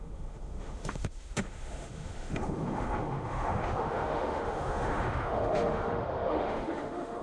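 Two sharp clacks about half a second in, then skateboard wheels rolling loudly on concrete for several seconds, which cuts off suddenly near the end.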